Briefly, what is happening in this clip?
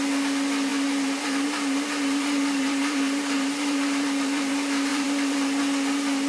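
Countertop jug blender running at full speed on a smoothie of arugula, blueberries, avocado, lemon and dates.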